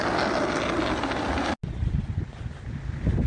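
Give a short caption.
Skateboard wheels rolling on rough asphalt and concrete, with repeated sharp clacks from the board popping, landing and hitting ledges. Several separate takes follow one another, the sound cutting off and restarting abruptly.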